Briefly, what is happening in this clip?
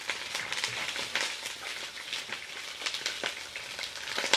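Chicken pieces sizzling in hot oil in a glazed clay cazuela as they are laid in to brown.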